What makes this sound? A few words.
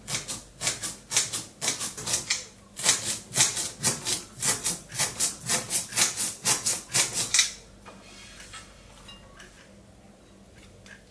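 kitchen knife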